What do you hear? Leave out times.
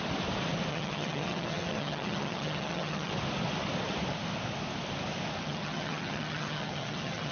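Small mountain waterfall rushing and splashing over rocks in a steady noise that shifts in tone a few times.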